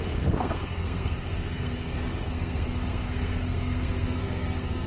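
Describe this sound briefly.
Ashok Leyland 180 hp bus diesel engine running steadily under way, heard from the driver's cab.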